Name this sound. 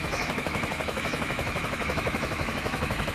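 helicopter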